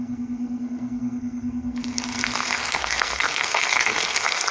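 A steady low hum with a slight pulse. About two seconds in, eggs start sizzling in a frying pan: a dense crackle with sharp pops.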